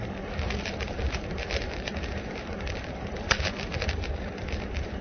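Steady low rumble of wind and road noise while riding an e-bike, with light scattered rattles and one sharp click about three and a half seconds in.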